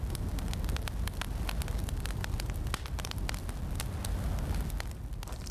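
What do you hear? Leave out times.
Wood campfire crackling and popping in a metal fire pit, irregular sharp snaps over a steady low rumble.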